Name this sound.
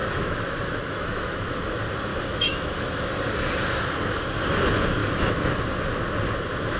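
motorbike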